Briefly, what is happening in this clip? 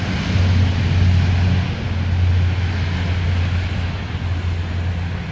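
Lockheed Martin CC-130J Super Hercules at takeoff power on its takeoff roll and liftoff. Its four Rolls-Royce AE 2100 turboprops with six-bladed propellers give a steady low propeller drone under a broad rushing noise, which slowly fades as the aircraft pulls away.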